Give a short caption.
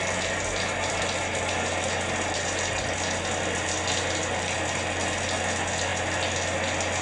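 A steady rushing hiss over a low, even hum.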